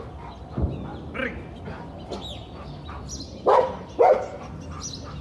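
A dog barking: one short bark at the very start, then two louder barks in quick succession about two-thirds of the way through.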